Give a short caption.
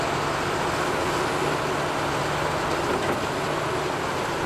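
Kobelco SK380SR excavator's diesel engine running steadily, a constant low drone with no change in pitch.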